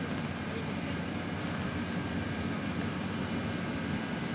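Inside a PAZ-32054 city bus while it drives: the engine drones steadily, mixed with road noise.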